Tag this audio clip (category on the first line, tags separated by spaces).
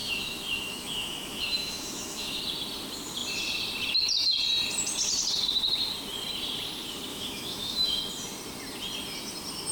Soundscapes > Nature
data-to-sound field-recording natural-soundscape weather-data modified-soundscape Dendrophone artistic-intervention sound-installation raspberry-pi alice-holt-forest phenological-recording soundscape nature